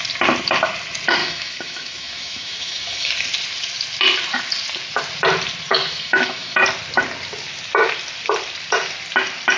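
Wooden spatula knocking and scraping as chopped onions are pushed off a plate into hot oil in a kadai: a few sharp knocks at first, then, from about four seconds in, knocks about twice a second. A faint sizzle of the onions frying in the oil runs underneath.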